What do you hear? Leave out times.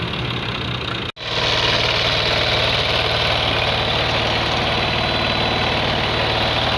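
Road-building machinery running steadily: first a street with a motor grader and motorcycles.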